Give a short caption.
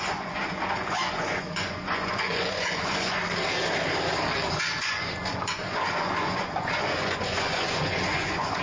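Wood-pressed ghani oil mill grinding coconut pieces in its steel bowl: a steady machine hum under dense crackling and clinking.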